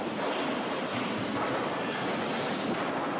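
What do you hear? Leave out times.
Glazed step-tile roll forming machine running: a steady clattering mechanical noise from the roller stations and drive.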